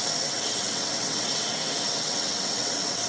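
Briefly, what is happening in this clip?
Lockheed C-130 Hercules turboprop engines running as the aircraft taxis: a loud propeller drone with a steady pitched hum.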